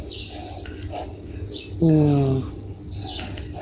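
Felt-tip marker strokes scratching faintly on paper while a Thai letter is written, and about two seconds in a woman says the letter name "ngaw" once, in a falling pitch.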